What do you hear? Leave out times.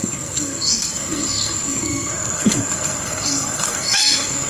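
Forest ambience: a steady high-pitched drone of insects such as cicadas.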